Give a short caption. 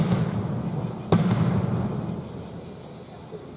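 Audience applause.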